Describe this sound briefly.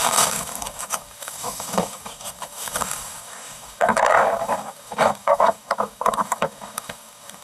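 Handling noise at a shooting bench: a run of sharp clicks, knocks and rattling scrapes.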